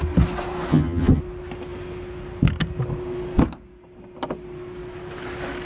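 Several short knocks and thumps, about eight in six seconds, the loudest a little past halfway, as the carpeted storage hatch and a plastic deck fitting of an aluminium fishing boat are handled. A steady low hum sits underneath.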